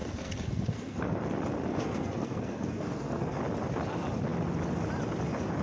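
Wind buffeting the microphone over the running noise of an open 'phatphatiya' jugaad cart, a makeshift motor vehicle, heard while riding on its wooden flatbed. The noise is steady and grows a little louder about a second in.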